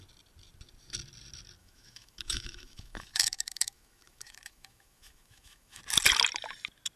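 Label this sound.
water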